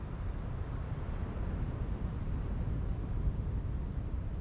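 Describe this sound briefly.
Wind buffeting the microphone: a steady low rumble with an even hiss above it and no distinct events.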